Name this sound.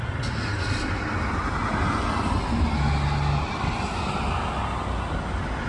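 background noise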